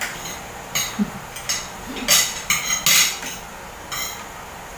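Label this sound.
cutlery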